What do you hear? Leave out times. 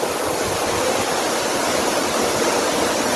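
Waterfall: water pouring down a tall rock face and splashing into the pool below, a steady rush.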